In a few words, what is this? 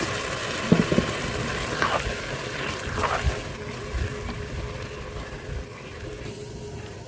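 frying pan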